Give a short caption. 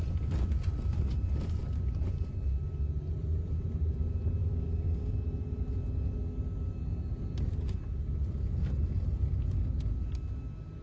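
Steady low rumble of a moving car's engine and tyres on a wet road, heard from inside the cabin.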